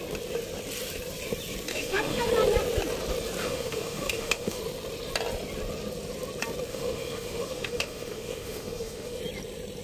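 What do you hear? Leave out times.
A ladle stirring zarda rice in a metal pot over a wood fire, with a steady sizzle of cooking and a few sharp clicks scattered through.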